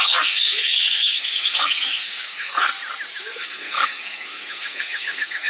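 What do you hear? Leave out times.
Several birds calling, a mix of sharp, harsh single calls and rapid trilled series of notes.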